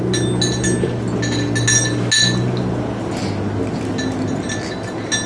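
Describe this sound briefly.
Light glass clinks and taps from a champagne bottle and a cocktail glass being handled. The bottle is being worked open at the neck.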